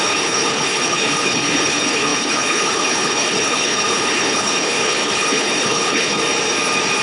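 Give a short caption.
Steady rushing, whirring noise of a moving passenger train heard from inside a car, with a few steady high tones running through it.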